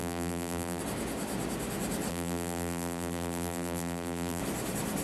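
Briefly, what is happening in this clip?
Pencil scratching on paper in rapid, steady short strokes, shading in a large area.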